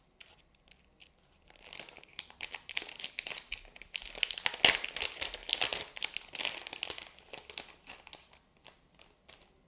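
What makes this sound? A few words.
plastic bag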